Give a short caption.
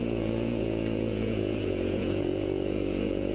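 Off-road enduro motorcycle engine heard close up from the bike being ridden, its revs rising and falling constantly over a rough dirt trail.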